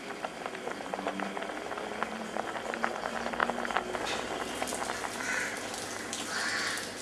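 Food crackling and sizzling in a steel pot on a gas burner, a dense patter of small pops. About halfway through it gives way to a crow cawing twice.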